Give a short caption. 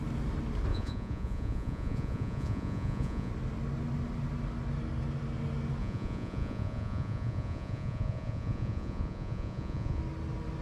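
Volvo 235EL excavator's diesel engine and hydraulics working, heard from inside the cab, the engine note shifting as the load changes.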